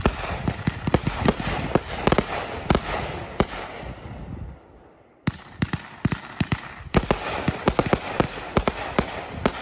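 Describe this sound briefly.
A 1500-gram Pro Series Finale Box multi-shot firework cake firing in rapid volleys: launch thumps and aerial bursts with a dense crackle of small reports.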